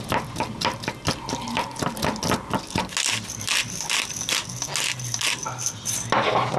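A wooden spoon clicking and scraping against a small ceramic bowl as chopped onion and mayonnaise are stirred. About two and a half seconds in, a pepper grinder is twisted over the bowl in quick rasping strokes, about three a second.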